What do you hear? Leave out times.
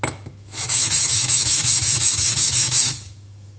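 A sharpening stone being rubbed on a lapping plate to flatten it, a scraping sound. It starts with two stretches of continuous back-and-forth rubbing.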